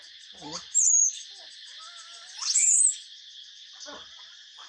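Baby macaque giving two short, shrill squeals while nursing, each rising then falling in pitch, over a steady high hiss.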